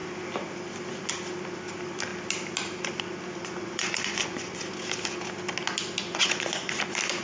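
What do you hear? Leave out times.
Scattered small clicks and crinkles as a paper sachet is handled, opened and emptied over a ceramic mixing bowl, with light taps of the metal spoon in the bowl. A faint steady hum runs underneath.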